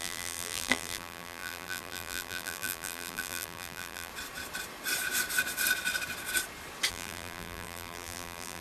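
Paintbrush bristles scrubbing alcohol-diluted pigment stain into carved wood: a dry, scratchy rubbing in repeated strokes, with a sharp tick about a second in. The scrubbing stops after about seven seconds, following another tick.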